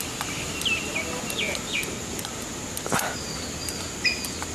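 Front fork damping adjuster of a Honda XR250 being turned clockwise toward its seated stop, giving faint clicks about every half second, with one sharper click about three seconds in. Birds chirp and a steady high insect drone runs underneath.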